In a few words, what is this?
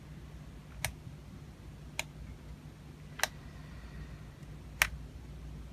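servo motor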